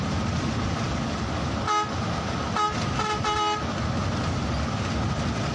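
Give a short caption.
Steady running noise of a moving bus, engine and road together, with a vehicle horn.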